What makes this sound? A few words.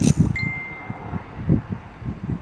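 ding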